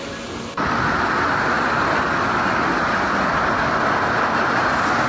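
Rushing whitewater of a water-park river rapid as an inner tube rides down through it, a loud, steady rush that starts abruptly under a second in.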